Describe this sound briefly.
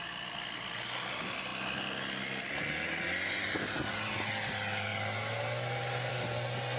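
Tracked all-terrain vehicle's engine running under load.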